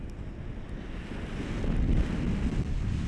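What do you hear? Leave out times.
Wind from a paraglider's flight buffeting the microphone of a pole-mounted camera.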